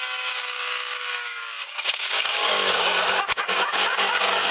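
Car engine held at very high revs, screaming steadily while smoke pours from it; about two seconds in it turns louder and harsher, with sharp knocks and bangs, as the over-revved engine blows up.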